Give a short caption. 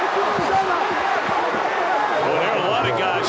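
Many voices shouting over one another at once: football players yelling during an on-field shoving match, with the stadium crowd behind.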